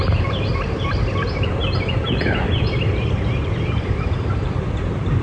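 Wild turkeys calling faintly: an evenly spaced series of short repeated notes, yelps, over a low steady rumble.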